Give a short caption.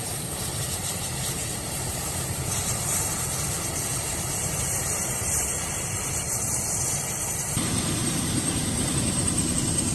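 UH-60 Black Hawk helicopters running on the ground, a steady engine and rotor noise.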